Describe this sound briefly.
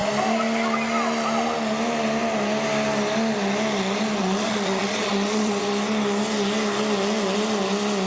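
Diesel Dodge Ram pickup pulling a weight-transfer sled under full load.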